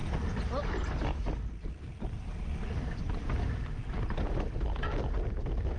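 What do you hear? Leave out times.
Mountain bike riding fast down a dirt trail: a steady rumble of tyres and wind on the microphone, broken by frequent knocks and rattles as the bike hits bumps. The rear tyre is sliding, with little traction on the loose dirt.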